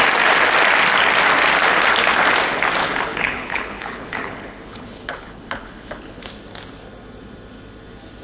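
Spectators applauding after a point, the applause dying away over the first few seconds. Then a few sharp pings of a table tennis ball bouncing, the first two the loudest.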